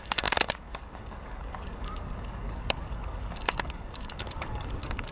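Riding noise on a KMX Cobra recumbent pedal trike: wind rumbling on the microphone, with a rapid clatter of rattling clicks in the first second that thins to occasional single clicks.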